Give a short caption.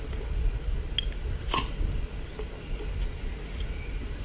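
Glass beer bottles knocking in a homemade six-bottle carrier as they are handled: a couple of faint knocks.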